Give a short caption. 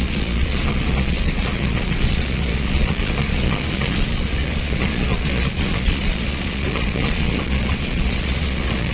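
Freight train of container-laden flat wagons rolling past: a steady, loud rumble of steel wheels on rail, with clicking as the wheels pass over rail joints.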